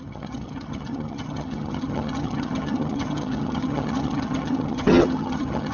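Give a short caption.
Mine cart loaded with coal rolling on rails: a steady rattling rumble that grows louder.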